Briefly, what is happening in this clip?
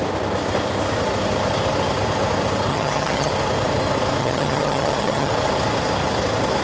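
Diesel engine of a semi tractor running steadily at low speed while it works a hydraulic boat trailer around a corner. Three short air hisses from the truck's air brakes break in.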